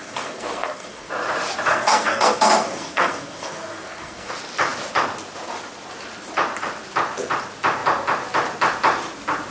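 Chalk tapping and scratching on a chalkboard as a line is written, a string of short sharp strokes that are densest and loudest about one and a half to two and a half seconds in.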